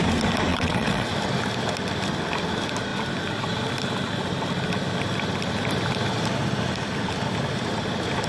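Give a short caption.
Honda Africa Twin Adventure Sports parallel-twin motorcycle ridden at speed, its engine buried under heavy wind noise on the bike-mounted microphone.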